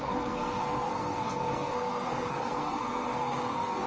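Steady hum of a car heard from inside the cabin: engine and cabin noise with a constant mid-pitched tone that does not rise or fall.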